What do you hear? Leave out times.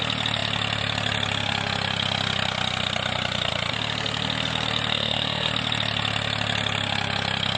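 Tractor engine idling steadily, with a low, even throb.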